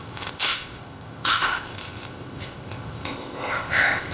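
A stainless steel pan lid clinks twice against the griddle pan as it is lifted off and set down, about half a second and one and a half seconds in, the second ringing briefly. Then a spatula scrapes and taps on the pan as it slides under the gram-flour pancake.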